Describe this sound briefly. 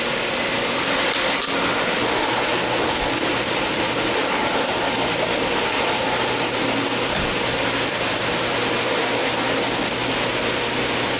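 Egg-and-cabbage batter and bread cooking on a hot oiled flat-top griddle: a steady sizzle with a low hum under it, broken by a few sharp clicks.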